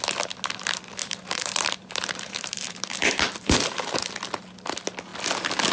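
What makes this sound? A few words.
chip bag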